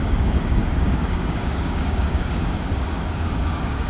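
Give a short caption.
ET22 six-axle electric freight locomotive running light.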